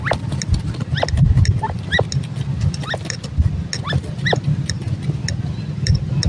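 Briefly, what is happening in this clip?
Grey francolins huddled together giving faint, short chirps among many soft clicks and ticks, over a steady low rumble.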